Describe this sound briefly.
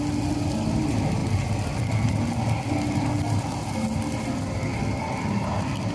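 Minced garlic sizzling in hot oil in a small wok on a portable gas stove: a steady frying hiss.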